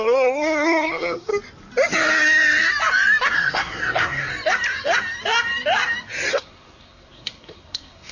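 Laughter: a high, wavering laugh for about a second and a half, then a loud run of rising whoops lasting about four and a half seconds. It stops about six and a half seconds in, leaving only a few faint clicks.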